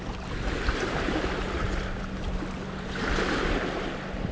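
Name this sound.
waves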